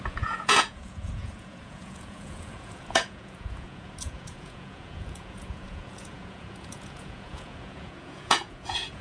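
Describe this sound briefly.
Ripe sugar palm fruit pulp being squeezed by hand over a steel bowl, with a handful of sharp metallic clinks against the bowl.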